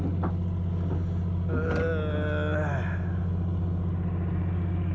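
Steady low drone of the fishing boat's engine running throughout, with a brief drawn-out pitched sound about two seconds in.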